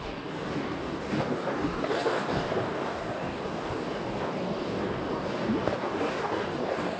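Sea washing over the rocks, with wind buffeting the microphone, in a steady wash of noise. A short low bump comes right at the start.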